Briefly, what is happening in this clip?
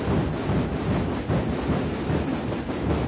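Massed snare drums (tambores) and rope-tensioned bass drums (bombos) beaten together in a dense, unbroken roll, a steady rumbling din with no single beat standing out.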